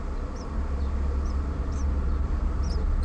Chania 731 00, Crete, birds nest in wall
there are several holes with birds nests in a concrete wall of a tunnel...